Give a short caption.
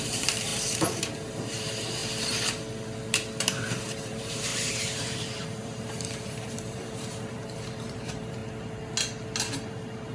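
Metal spatula and fork scraping and clinking on a steel teppanyaki griddle, with a few sharp clinks standing out over a steady hum.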